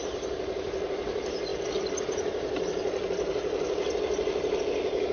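Electric motor and gearbox of a radio-controlled rock crawler whining at one steady pitch as it crawls along, growing slowly louder.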